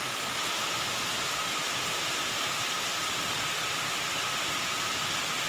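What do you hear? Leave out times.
Heavy cyclone rain pouring steadily onto open ground and trees, a dense, even rush of noise that does not let up.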